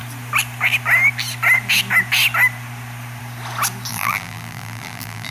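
Cockatiel chattering: a quick run of short chirps and bending whistles for about two seconds, then a few more after a pause.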